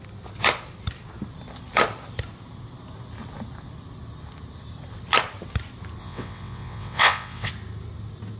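Softball bat hitting front-tossed softballs: four sharp cracks, the first two close together and the last two a few seconds later, each followed about half a second later by a fainter knock.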